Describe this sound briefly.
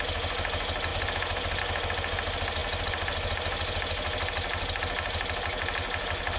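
BMW R90/6 air-cooled flat-twin engine running steadily at idle on Keihin CR Special carburettors while the carburettor mixture is being set.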